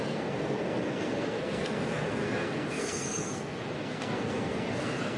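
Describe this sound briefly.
Double-stack intermodal container cars rolling past: a loud, steady rumble of steel wheels on the rails, with brief high-pitched wheel squeals now and then.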